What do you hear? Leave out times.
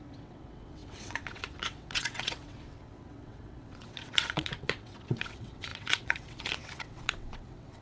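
A metal-cased mechanical keyboard being handled and turned over: fingers tapping and rubbing on the case and loose light clicks, in three scattered bunches.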